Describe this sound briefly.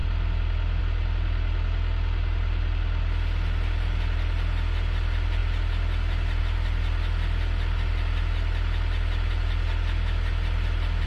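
Caterpillar 205LC excavator's diesel engine idling steadily with a low, even hum.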